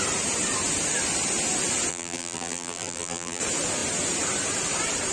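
Waterfall rushing: a steady, unbroken hiss of falling water.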